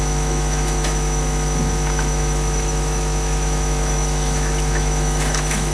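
Steady electrical mains hum, with a faint high whine over it and a few faint ticks.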